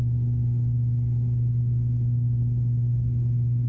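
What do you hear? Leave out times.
Turboprop airliner's engine and propeller heard from inside the cabin at takeoff power: a loud, steady drone with a deep propeller hum.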